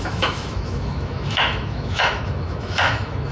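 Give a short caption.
Knife chopping on a cutting board.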